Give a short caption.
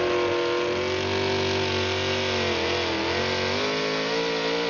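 Modified 4x4 pulling truck's engine running hard under load.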